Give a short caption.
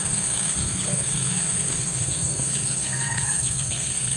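Steady, high-pitched insect chorus, with a few short bird calls now and then.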